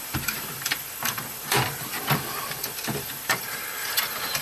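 Scattered light clicks and taps of a screwdriver and circuit board against a VHS-DVD recorder's sheet-metal chassis as a hooked-in board is worked loose, with one sharper click a little under two seconds in.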